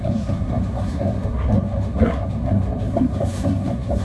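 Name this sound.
boat engine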